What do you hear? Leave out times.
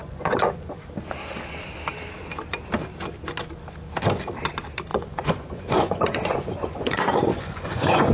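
Hand tools and metal outboard parts clinking and knocking as a Johnson 15 hp outboard's lower unit is worked on with a screwdriver.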